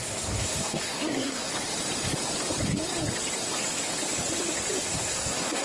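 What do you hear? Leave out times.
A flock of feral pigeons cooing, many soft low calls overlapping throughout over a steady hiss.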